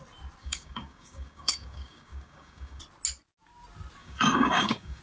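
A few sharp clicks and taps as shredded shisha tobacco is tipped off a paper disc into an aluminium hookah bowl. A little over four seconds in comes a short metallic clatter, the loudest sound, as the metal charcoal bowl is handled and set on top.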